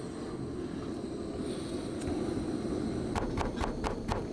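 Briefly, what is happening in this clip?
Chinese cleaver chopping carrots on a wooden cutting board.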